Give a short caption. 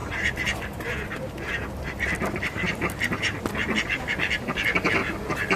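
Grey squirrel eating birdseed right at the microphone: a rapid run of crisp crunching clicks as it chews and cracks the seeds.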